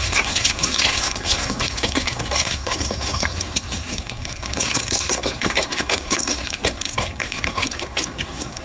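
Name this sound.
whisk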